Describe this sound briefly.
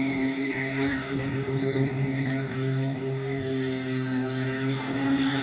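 Truck burnout: the engine is held at a steady high rev while the tires spin and squeal, the squeal wavering in pitch.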